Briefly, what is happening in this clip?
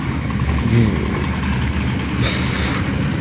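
A motor vehicle's engine running steadily, a low, even drone with no break.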